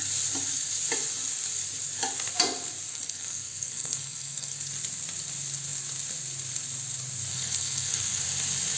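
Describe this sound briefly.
Beef slices and garlic cloves sizzling in a hot nonstick frying pan as they are stir-fried.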